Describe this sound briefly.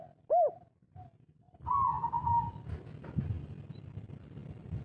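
Spotted dove (tekukur) cooing in about six phrases. Each phrase opens with a held note and runs into a quick string of short coos, with brief pauses between phrases.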